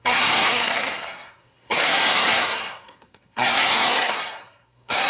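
Food processor pulsing raw ground beef to chop medium-grind meat finer. It runs in four bursts of about a second each, each starting abruptly and dying away as the blade spins down.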